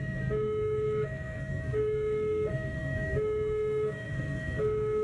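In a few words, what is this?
crossing alarm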